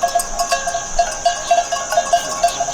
Soundscapes > Nature
Bells and Cows, Lod Cave, Thailand (March 10, 2019)
Recording of cow bells and ambient animal sounds near Lod Cave, Thailand. Peaceful rural environment with occasional distant echoes.
peaceful, Thailand, Lod, animals, field, recording, cows, rural, bells, echo, Cave, ambient